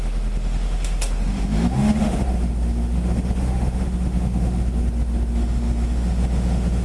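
VW Golf Mk1 GTI's four-cylinder engine idling, heard from inside the cabin, with one short blip of the throttle about one and a half seconds in, then settling back to a steady idle. A couple of light clicks come just before the blip.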